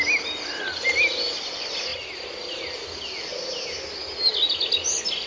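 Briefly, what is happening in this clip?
Outdoor birds chirping and calling in many quick short notes over a steady high-pitched insect buzz.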